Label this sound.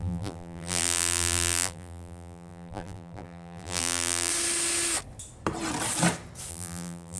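drill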